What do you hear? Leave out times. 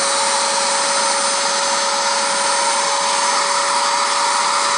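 Portable carpet spot cleaner (wet extractor) running steadily: the suction motor's even whine over a rushing of air, as its hand tool sprays and scrubs cleaner into a carpet.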